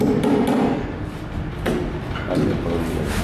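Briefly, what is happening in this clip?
Hammer blows on the timber frame of a wooden shuttering (formwork) panel: a few scattered strikes.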